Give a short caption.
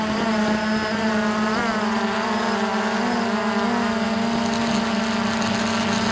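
Hubsan H109S X4 Pro quadcopter's motors and propellers, heard close up from its onboard camera: a steady, loud buzzing whine made of several tones.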